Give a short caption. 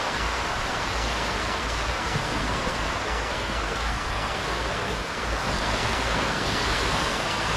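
Small waves washing onto a sandy beach in a steady, even wash of surf.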